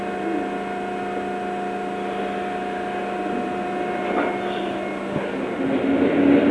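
Osaka Loop Line electric train standing at the platform with a steady electrical hum, then starting to pull away. From about five and a half seconds in, a motor whine comes in and the running noise grows louder.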